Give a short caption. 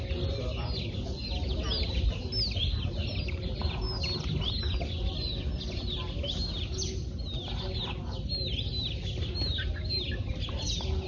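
Chickens clucking around a farmyard over a constant run of short, high chirps.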